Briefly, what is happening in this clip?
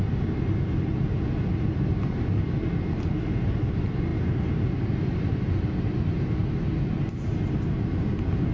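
Steady in-cabin noise of a Boeing 777 on descent: turbofan engine and airflow noise heard from a window seat beside the engine. Faint steady whining tones sit on top.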